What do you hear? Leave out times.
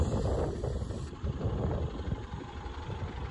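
Toronto transit city buses running and moving on a wet road, with street traffic.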